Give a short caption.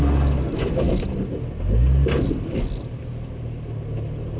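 Jeep Cherokee XJ engine crawling at low revs over a rocky trail, swelling up in revs several times as it climbs over rocks. Sharp knocks and rattles from the body and suspension come in between.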